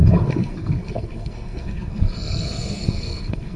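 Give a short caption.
Scuba diver breathing through a regulator underwater: five long rumbling bursts of exhaled bubbles, with fainter inhalation hisses between them.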